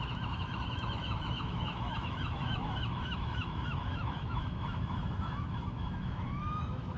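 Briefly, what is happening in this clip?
A chorus of animal calls.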